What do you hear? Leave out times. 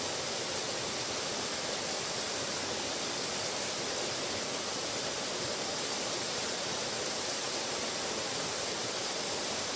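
Small waterfall pouring over a stone weir into a pool: a steady, unbroken rush of falling, splashing water.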